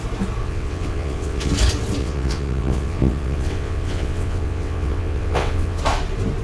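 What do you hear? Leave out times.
Steady low drone of road and engine noise inside a moving vehicle, with a few sharp clicks and knocks scattered through.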